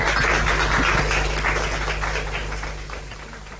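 An audience applauding, the clapping fading away steadily toward the end, with one sharp knock near the start.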